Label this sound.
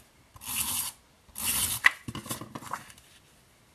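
paper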